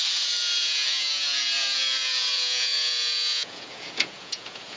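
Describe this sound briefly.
Corded angle grinder with a cutoff wheel cutting into thin aluminum sheet.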